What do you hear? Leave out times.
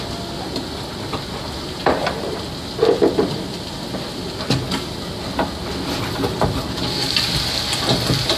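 Kitchen clatter of cooking: scattered knocks, taps and clinks of utensils and dishes.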